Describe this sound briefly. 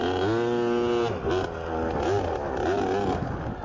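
Small 50 cc two-stroke kids' enduro bike engines revving hard, the pitch rising and falling over and over as the throttle is worked.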